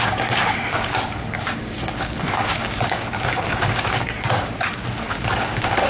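Kitchen masher mashing and stirring guacamole in a plastic bowl: irregular taps and clicks of the masher against the bowl, with soft mashing of the avocado.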